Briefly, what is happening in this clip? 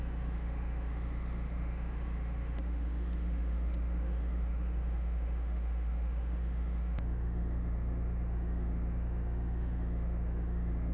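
McLaren 765LT's twin-turbo 4.0-litre V8 idling steadily, with no revving.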